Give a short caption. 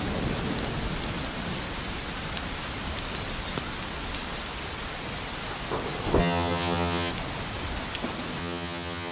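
Steady rain falling.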